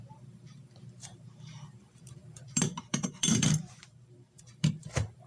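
Sharp clinks and knocks of small metal tools and a circuit board being handled and set down on a workbench, a cluster about two and a half seconds in and two more near the end, over a low steady hum.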